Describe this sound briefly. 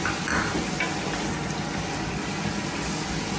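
Onion-tomato masala sizzling in a nonstick pot while a wooden spatula stirs it.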